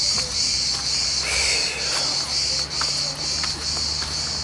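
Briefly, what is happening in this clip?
Cicadas singing.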